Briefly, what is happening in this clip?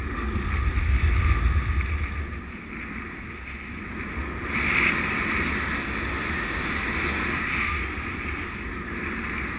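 Wind rushing over the microphone of a camera on a flying paraglider, rising and falling in gusts.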